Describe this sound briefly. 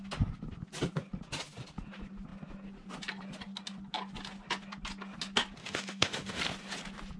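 White foam packing wrap being pulled off a bike frame, crumpled and tossed into a cardboard box: irregular rustling, crinkling and tearing, over a steady low hum.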